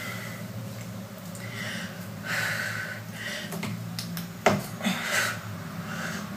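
A woman breathing hard and exhaling in bursts with the effort of hanging knee raises on a doorway pull-up bar, over a faint low hum. A single sharp knock about two-thirds of the way through is the loudest sound.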